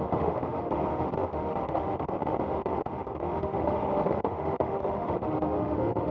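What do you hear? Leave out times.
Motorcycle running at highway speed, its engine note mixed with a steady rush of wind over the rider's helmet-mounted microphone.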